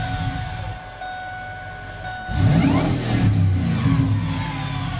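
Supercharged 5.4-litre V8 of a Ford SVT Lightning pickup revved in park. The revs drop from a blip back to idle, then the engine is blipped again about two and a half seconds in and settles back down. A high whine rises and falls with the revs.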